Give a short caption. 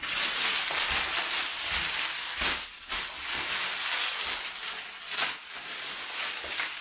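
Clear plastic wrapping crinkling and rustling as it is handled and pulled off a packed item.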